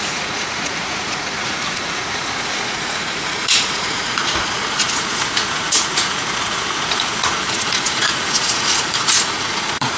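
Small plastic clicks and taps of pipetting: a micropipette's plunger and tips, a tip box and sample tubes being handled while a bacterial culture is dispensed into sample tubes. It runs over a steady background hiss, with one sharp click a little under four seconds in and many small irregular clicks after it.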